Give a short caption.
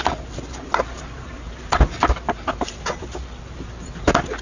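Knife cutting raw, peeled sweet potatoes into fries on a wooden cutting board.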